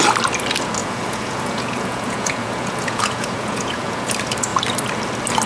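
Spatula stirring chicken and vegetables in water in a large pot: soft sloshing of the liquid with scattered light clicks of the spatula against the pot.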